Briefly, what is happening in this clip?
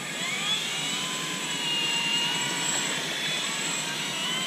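Electric RC model F4U Corsair's Cobra C-2820/12 brushless motor and propeller throttling up for takeoff.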